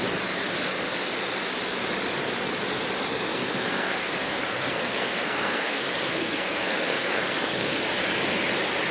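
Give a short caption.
Pressure washer rinsing a monster truck: a steady hiss of the high-pressure spray hitting the big rubber tire and the body, over the machine's low hum.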